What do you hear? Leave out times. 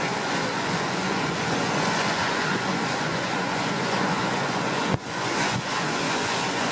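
Storm surf and gale wind: heavy waves breaking on a concrete breakwater, a steady rushing noise of wind and water with a few momentary dips.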